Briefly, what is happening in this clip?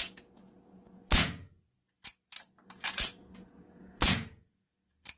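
Henry lever-action .22 LR rifle fired unsuppressed.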